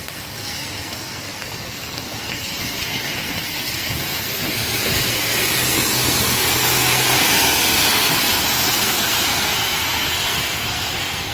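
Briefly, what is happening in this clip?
Keikyu New 1000 series electric train running along an elevated viaduct.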